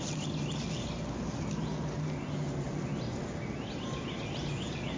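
A bird calling in short runs of quick rising chirps, repeated several times, over a steady low hum of outdoor background noise.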